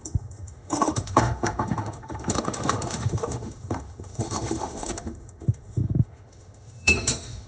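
Chunks of zucchini, carrot and potato tipped from a bowl into a pot of boiling broth: a run of splashes and knocks for about four seconds, then a few sharper knocks near the end.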